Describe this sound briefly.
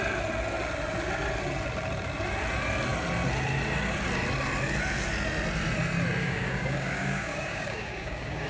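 Radio-controlled scale model of a Caterpillar 785 haul truck running, a steady engine-like drone with a shifting whine as it drives.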